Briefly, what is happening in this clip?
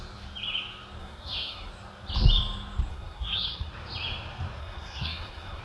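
A bird calling over and over.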